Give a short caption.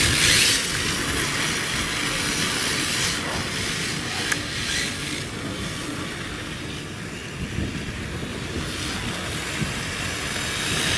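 RC drift car's hard plastic tyres hissing and scraping across asphalt as it slides sideways through corners, swelling and fading as the car passes, with a faint rising and falling motor whine.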